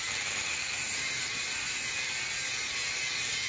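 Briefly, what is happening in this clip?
Angle grinder with a cut-off disc cutting through a steel motorcycle frame tube: a steady grinding hiss.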